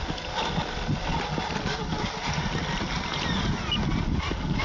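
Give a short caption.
Small electric RC crawler truck whining steadily as it tows a boat trailer over dirt and grass, over a fluctuating low rumble of wind on the microphone.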